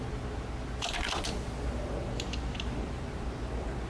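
A quick run of about five computer-keyboard clicks about a second in, then three fainter clicks a second or so later, over a faint steady hum.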